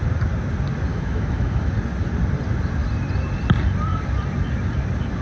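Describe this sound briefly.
Steady low rumble of wind on the microphone.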